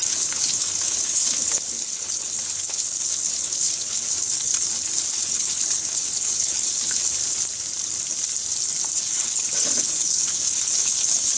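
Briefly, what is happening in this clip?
Black sea bream bones and trimmings frying in hot oil in a frying pan: a steady, high sizzle of bubbling oil.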